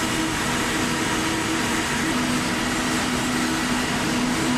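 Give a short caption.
Steady running noise of a Murata QPRO link coner, an automatic yarn-winding machine fed directly from a ring spinning frame. It is a constant dense whir with a steady low hum and a few faint ticks.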